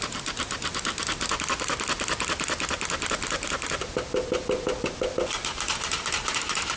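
A hand-operated flour sifter being worked over a bowl, its mechanism clicking rapidly and evenly, several ticks a second, as flour sifts through. About halfway through, a run of louder clicks.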